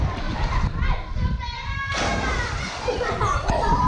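Children's voices calling and playing in a swimming pool, over a steady low rumble of water moving against a camera held at the water's surface.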